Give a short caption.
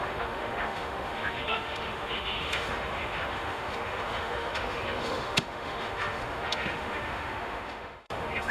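Fire engine's diesel engine idling, a steady low rumble.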